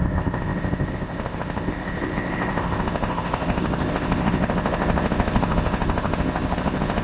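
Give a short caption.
Helicopter in flight heard from the open, doors-off cabin: steady rotor and engine tones under a strong rush of wind.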